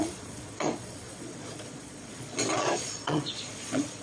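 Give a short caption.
Light, irregular clatter: a handful of sharp clicks and knocks.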